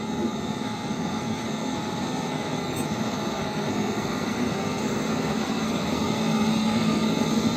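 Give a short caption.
WAP-5 electric locomotive hauling a rake of LHB coaches past on departure.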